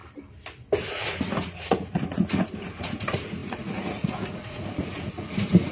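Kitten scrabbling at and in a cardboard box: a busy run of rustling, scratching and light knocks on the cardboard that starts about a second in, with a sharper knock near the end.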